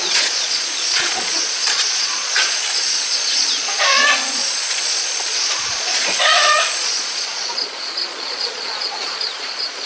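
Insects buzzing steadily at a high pitch, turning to a pulsing chirp near the end, with two short animal-like calls about three and a half and six seconds in.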